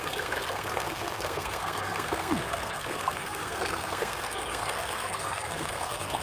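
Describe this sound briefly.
Shallow stream running steadily over a small drop and around rocks, a continuous rushing and rippling of water.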